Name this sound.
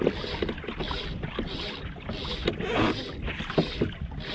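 kayak hull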